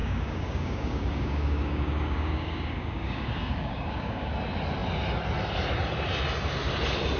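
Business jet on landing approach: its engine roar builds as it comes in low overhead. Near the end a whistling whine sweeps in pitch.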